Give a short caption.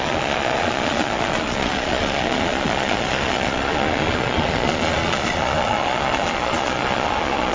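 ÖBB Taurus (Siemens class 1116) electric locomotive drawing near and passing.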